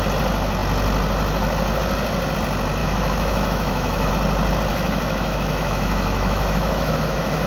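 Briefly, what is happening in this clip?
JCB 3DX backhoe loader's diesel engine running steadily under load while its rear backhoe arm digs into the soil of a hillside cut.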